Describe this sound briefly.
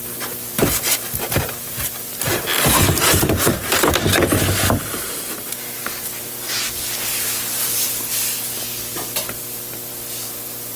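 Wooden scale-model sections being handled and set in place.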